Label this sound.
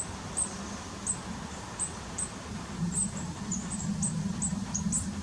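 small animal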